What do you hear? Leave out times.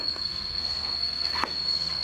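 Steady, high-pitched insect drone.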